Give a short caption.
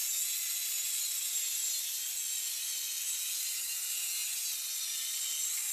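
Circular saw ripping lengthwise through a thick rough oak board, a first shallow pass with the blade set about 1¼ inches deep.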